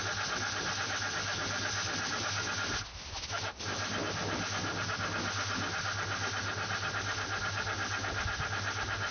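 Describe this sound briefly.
Graco airless paint sprayer in use: the steady hiss of paint leaving the spray gun over a steady hum.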